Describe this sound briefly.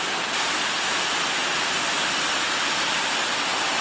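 Electric-hauled container freight train passing close by.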